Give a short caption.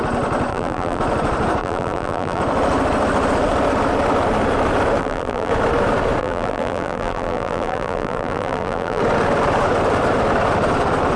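Go-kart's small petrol engine running steadily as the kart drives round the track, heard close up from the driver's seat.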